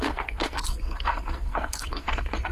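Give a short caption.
Close-miked biting and chewing of rice-paper rolls stuffed with spicy noodles, shrimp and greens: a dense run of crunches and wet mouth clicks.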